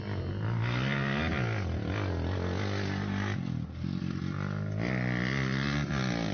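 Motorcycle engine of an offroad racing tricycle running loud under throttle, its pitch repeatedly dropping and climbing as it is revved, with a dip about three and a half seconds in and a climb just after.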